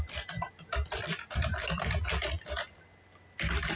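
Computer keyboard typing: quick runs of keystrokes, a short pause a little past halfway, then a faster, denser run near the end.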